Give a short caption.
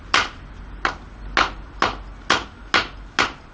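Batoning: a wooden baton striking the spine of a Böker Bushcraft Plus knife to drive the blade through a branch on a chopping block.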